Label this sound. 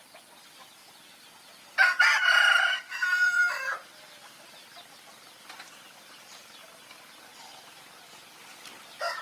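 rooster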